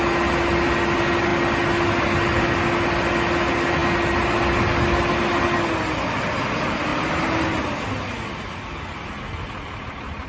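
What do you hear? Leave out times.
Howo dump truck's diesel engine held at raised revs, with a steady whine, while it drives the hydraulic hoist that tips the dump body.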